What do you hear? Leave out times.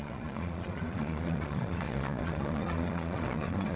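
A 2 ft gauge steam-hauled train approaching, growing steadily louder, with a rumble and the rapid clicking of its wheels over the rail joints.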